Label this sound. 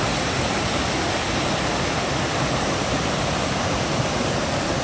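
waterfall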